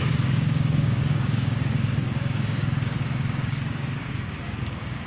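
A motor vehicle's engine running with a low, pulsing hum that fades steadily as it moves away.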